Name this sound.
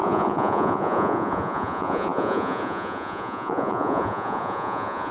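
bangs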